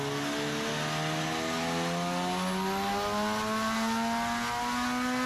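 Turbocharged 1.6-litre Honda D16 four-cylinder engine in a Civic under a full-power dyno pull, its note climbing steadily in pitch for about six seconds, then falling away near the end.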